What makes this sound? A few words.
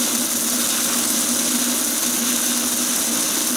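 welding arc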